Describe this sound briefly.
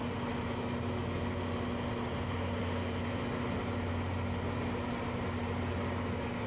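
A steady low mechanical hum with a constant low tone and a faint hiss over it.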